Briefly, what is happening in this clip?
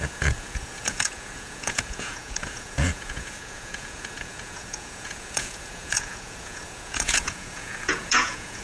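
Scattered clicks, knocks and rustles of handling and movement close to a laptop's built-in webcam microphone.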